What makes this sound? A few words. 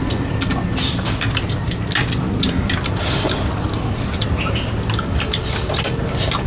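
rooster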